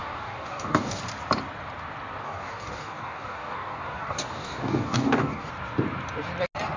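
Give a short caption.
Branches and leaves rustling over a steady noisy background.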